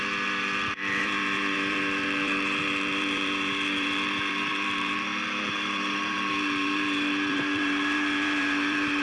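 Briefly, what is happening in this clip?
Corded jigsaw running steadily as it cuts through plywood.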